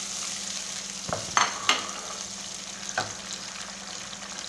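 Chopped tomatoes and onions sizzling steadily in hot oil in a wok, with a few sharp knocks: three close together between one and two seconds in, and one more near three seconds.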